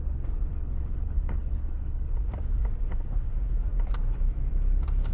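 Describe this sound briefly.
Toyota Prado 4WD driving slowly over a muddy, rutted dirt track, heard from the cabin: a steady low rumble of engine and tyres, with scattered light knocks and clicks from the bumpy ground.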